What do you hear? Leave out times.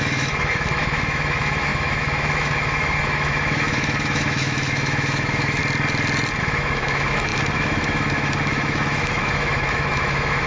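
Motorcycle engine running steadily while riding, with road noise; the engine note drops and picks up again a couple of times.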